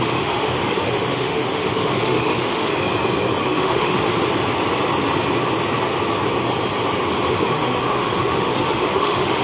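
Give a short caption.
An express train hauled by a WDM3D ALCO diesel locomotive runs through the station at speed.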